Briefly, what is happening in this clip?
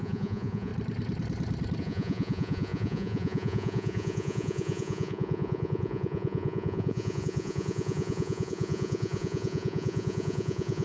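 Small outrigger fishing boat's engine running with a fast, steady beat.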